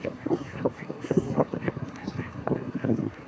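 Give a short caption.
Drake wood duck calling with a series of thin, high whistles that rise and fall, several in a row.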